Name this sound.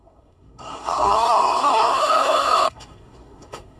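power drill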